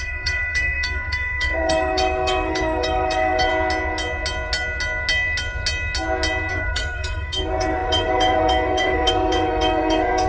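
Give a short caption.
A RACO mechanical crossing bell starts ringing at once as the crossing activates, struck in a steady, rapid rhythm.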